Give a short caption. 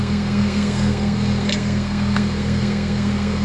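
A steady low machine hum runs throughout.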